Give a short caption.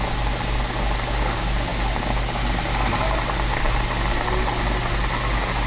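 Batter-coated frozen Oreos deep-frying in hot oil in a stainless steel pot: a steady sizzling hiss of bubbling oil.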